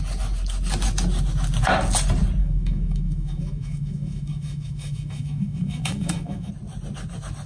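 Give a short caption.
A kitchen knife cutting and scraping through the thick skin of a dragon fruit over a wooden chopping board.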